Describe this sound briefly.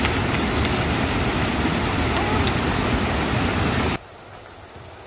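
Mountain stream cascading over boulders into a rock pool.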